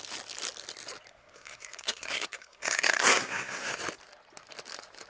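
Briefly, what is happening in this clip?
Plastic flower sleeves crinkling and rustling as wrapped rose bunches are handled and pulled open in a cardboard box.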